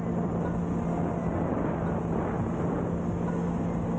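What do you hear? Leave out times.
Sea-Doo personal watercraft running at a steady cruising speed, its engine holding one even tone under the rush of water spray and wind.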